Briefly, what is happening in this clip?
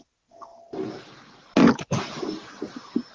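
Open-microphone noise on a video call: a faint hiss with scattered small clicks and knocks.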